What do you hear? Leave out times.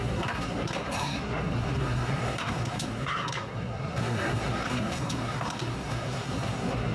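Commercial kitchen noise: a steady low rumble from the bank of gas burners heating earthenware soup pots.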